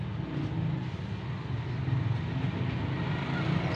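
Steady low background rumble with a faint hiss, and a short high rising squeak right at the start and again at the end.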